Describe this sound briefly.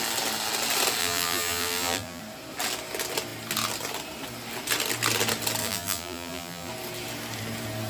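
Close-miked object handling for ASMR: scattered sharp clicks and taps.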